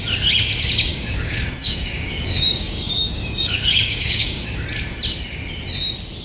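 Songbirds chirping and singing: quick high-pitched calls, trills and down-slurred notes, repeated over and over.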